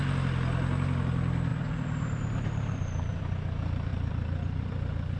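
Off-road 4x4's engine running steadily at low revs, easing off slightly about one and a half seconds in, with a faint high whine that slowly falls away.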